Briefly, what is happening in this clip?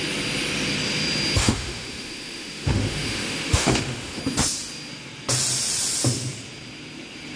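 Aluminium profile corner crimping press at work.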